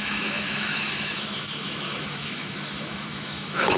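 A boat motor running with a steady low hum. Near the end a sudden loud burst of noise cuts in.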